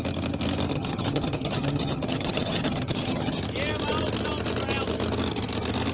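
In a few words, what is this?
race car engine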